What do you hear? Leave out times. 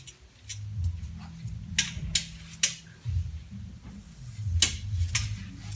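A Pomeranian's claws clicking and scraping on a TV stand as it paws into the gap underneath: irregular sharp clicks, some in quick clusters, over a low hum.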